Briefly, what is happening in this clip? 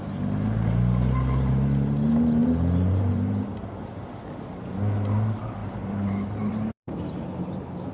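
Jaguar E-Type roadster's straight-six engine revving as the car accelerates through a cone course.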